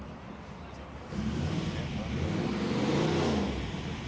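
A car engine revving up about a second in, growing louder and then easing off near the end.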